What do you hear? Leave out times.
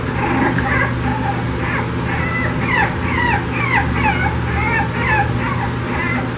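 French Bulldog puppy whimpering.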